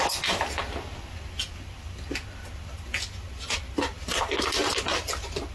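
Scissors snipping into a tightly packed plastic mailer bag, with faint crinkling of the plastic: a few soft snips and rustles near the start, a quiet stretch, then more from about the middle on.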